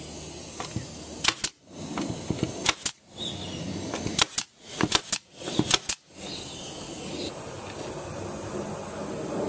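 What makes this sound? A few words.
nail gun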